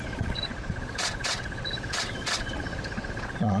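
Camera shutters clicking four times, in two quick pairs about a second apart, over a faint steady high pulsing drone.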